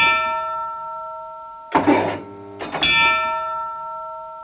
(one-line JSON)
{"description": "belfry of stafsäter herrgård, recorded inside the belfry.\nstafsäter recordings.\nrecorded july, 2008.", "latitude": "58.29", "longitude": "15.67", "altitude": "106", "timezone": "GMT+1"}